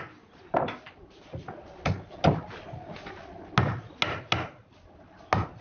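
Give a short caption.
A wooden mallet knocking the wooden door frame's stiles and rails together as the joints are driven home.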